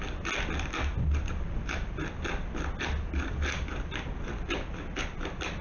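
Hand-turned spice mill grinding a five-berry peppercorn blend: an uneven run of sharp clicks, a few a second.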